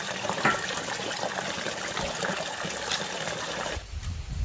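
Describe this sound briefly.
A kitchen knife being sharpened on a wet whetstone.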